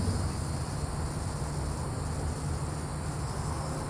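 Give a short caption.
Steady, high-pitched chorus of crickets and other evening insects.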